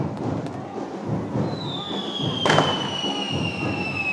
Manlleu, Barcelona, España - Festa del serpent
Festa del serpent